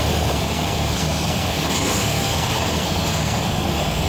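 Steady background noise of passing road traffic, a constant rumble and hiss.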